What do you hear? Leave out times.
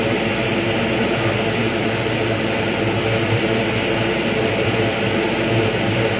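Steady fan-like whir with a constant low hum underneath, unchanging throughout.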